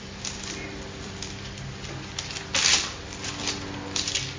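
Metal spoon scraping chunky cookie dough onto parchment paper on a baking sheet, with the parchment crinkling: a few short scrapes and rustles, the loudest about three seconds in. A faint steady hum runs underneath.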